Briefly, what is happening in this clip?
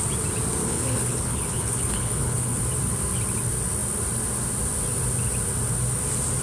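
A honeybee swarm buzzing at close range: an even, low, continuous hum.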